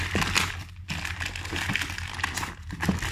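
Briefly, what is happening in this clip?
Plastic packaging crinkling and crackling as it is peeled off a product box and pulled apart by hand, with some tearing.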